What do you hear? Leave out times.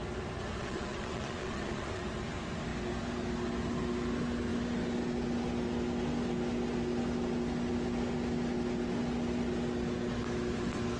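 Steady electric hum of reef-aquarium pumps and filtration equipment: a low drone with a constant hiss over it.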